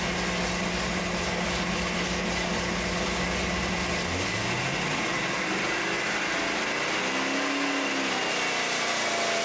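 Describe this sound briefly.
Ford 347 stroker small-block V8 running on an engine dyno: it idles.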